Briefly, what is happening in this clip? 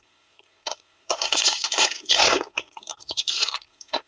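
Wrapper of a hockey card pack being torn open and crinkled: a few light clicks.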